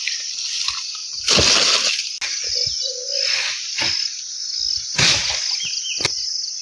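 Insects buzzing steadily in the background, broken by a few sharp crackles and thumps, the loudest about one and a half seconds in.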